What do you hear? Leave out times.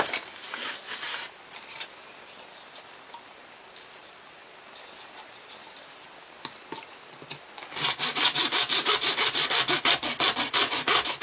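A small hacksaw cutting through the plastic end of an electric toothbrush handle.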